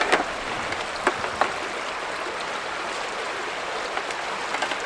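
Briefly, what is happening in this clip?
Steady rush of a shallow stream running over stones, with scattered clicks, knocks and rustles of camping gear being handled: a collapsible electric pot taken from its drawstring pouch and set on a camp table.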